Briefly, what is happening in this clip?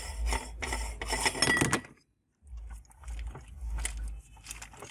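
Hand-cranked metal meat grinder being taken apart: the ring nut unscrewed, the cutting plate and auger pulled out and set down on a plastic tray, giving many metal clinks, scrapes and knocks.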